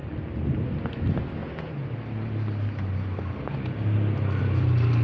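Low, steady rumble of a motor vehicle's engine, growing stronger about halfway through, with a few faint clicks.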